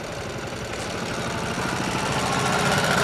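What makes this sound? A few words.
motorcycle engine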